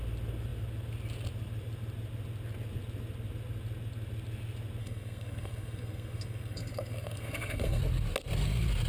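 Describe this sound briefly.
Honda Gold Wing motorcycle engine idling steadily.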